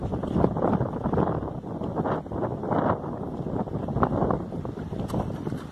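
Strong wind buffeting the microphone: a gusty rushing noise that swells and fades over and over.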